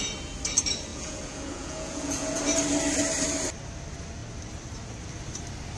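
Two sharp metallic clinks of metal parts being handled, then a steady hum for about a second and a half that cuts off suddenly.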